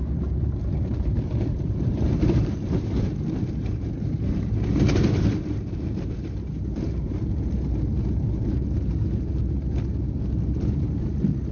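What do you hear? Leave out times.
Steady low rumble of a car driving, heard from inside the cabin.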